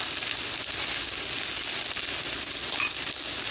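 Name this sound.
frying pan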